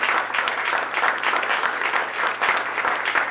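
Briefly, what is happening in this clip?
Audience applauding, many people clapping at once.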